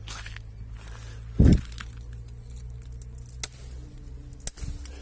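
A dry strawberry tree branch poked up through leafy foliage, with a low thump about a second in and then two sharp cracks near the end as the brittle wood snaps into pieces.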